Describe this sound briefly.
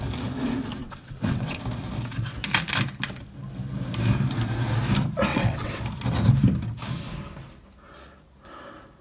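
Gloved hand rubbing and scraping against the underside of a shower tray while pressing silicone sealant into a crack, with irregular handling bumps.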